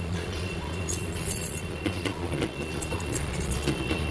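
A key poking and scraping in a small letterbox cam lock, with keys jangling on the ring and irregular light clicks and rattles: a wrong key that will not turn the lock. A steady low rumble runs underneath.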